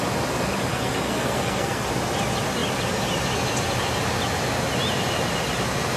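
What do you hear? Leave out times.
Steady rumble of highway traffic.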